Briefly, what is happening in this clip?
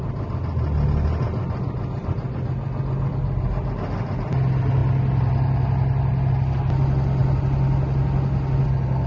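John Deere cab tractor's diesel engine running steadily, heard from inside the cab.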